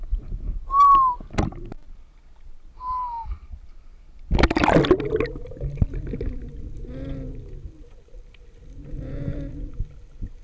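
Water gurgling and bubbling around a diver spearfishing, with a loud rush of water and air about four and a half seconds in. Two short whistle-like tones come before it, one about a second in and one about three seconds in.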